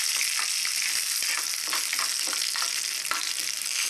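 Curry leaves and spices frying in hot oil in a small pan, a steady sizzle as a tadka cooks, stirred with a metal spoon. Scattered sharp clicks run through the sizzle.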